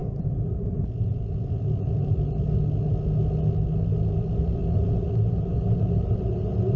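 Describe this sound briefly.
Steady wind rushing over the microphone, together with the rumble of a gravel bike's tyres rolling fast down cracked pavement.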